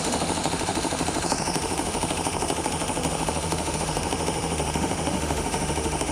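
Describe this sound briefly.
XCMG XE215C tracked excavator's diesel engine running steadily under load as the machine digs soil and swings its bucket.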